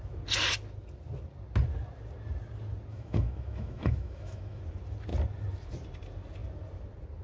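One short hiss of aerosol lubricant sprayed through a straw nozzle into a shopping-trolley wheel's hub, about half a second in. A few light knocks follow as the greased wheel is handled and turned.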